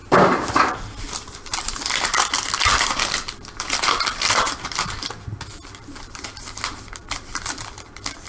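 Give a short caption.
Foil wrappers of Panini Elite Extra Edition baseball card packs being torn open and crinkled by hand, a string of sharp tearing and rustling crackles.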